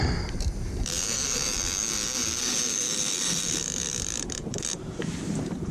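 Conventional fishing reel being cranked by hand, its gears whirring steadily as line is wound in, with a short break about half a second in, stopping about four and a half seconds in. Wind noise on the microphone.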